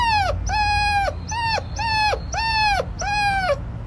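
Young puppy whimper-howling: a string of about seven high-pitched cries, longer drawn-out ones alternating with short ones, each dropping in pitch at its end.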